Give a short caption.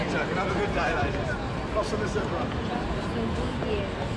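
Busy street ambience.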